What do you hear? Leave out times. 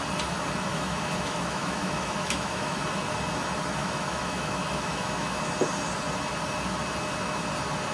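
Vacuum cleaner running steadily, its hose sucking dust off a refrigerator condenser coil as it is brushed.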